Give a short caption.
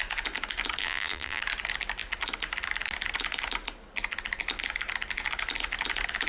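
KBDfans KBD67 Lite 65% mechanical keyboard with clicky Kailh Box Jade switches being typed on fast, a dense run of sharp, crisp clicks.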